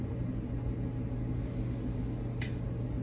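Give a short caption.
A steady low hum fills the room.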